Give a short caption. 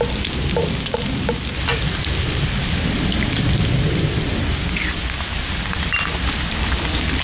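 Diced bacon, vegetables and eggs frying in a cast iron skillet over campfire embers, a steady sizzle full of little pops and crackles, with a wooden spatula stirring and scraping in the pan.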